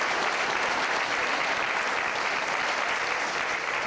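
Theatre audience applauding, a steady round of clapping.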